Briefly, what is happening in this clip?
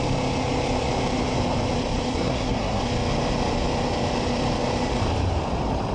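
Motorcycle engine running on the move, its pitch rising and falling with speed, over a steady rush of noise.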